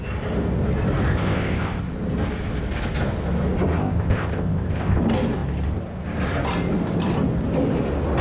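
Kobelco crawler crane running for hammer-grab excavation, with a low engine hum that swells at times. Repeated clanks and knocks come as the hammer grab is lowered into the steel pile casing.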